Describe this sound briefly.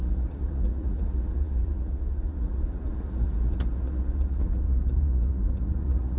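Steady low road and engine rumble heard inside the cabin of a moving car on wet pavement.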